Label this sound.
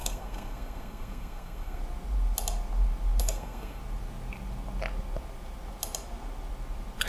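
computer mouse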